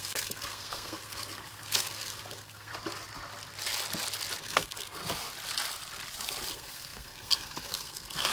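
Hands working marinated chicken drumsticks in a stainless steel bowl and pressing them into breadcrumbs: quiet wet squishing and crumb rustling, with scattered light taps against the bowls.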